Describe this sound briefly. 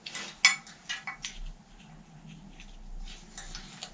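Scattered metallic clinks, taps and knocks of tools and a chrome handlebar being worked into a bicycle's stem.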